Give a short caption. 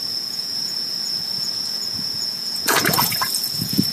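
Crickets trilling steadily on one high pitch.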